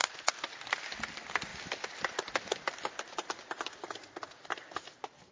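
Applause from a small, spaced-out seated audience, the individual claps standing out, dying away near the end.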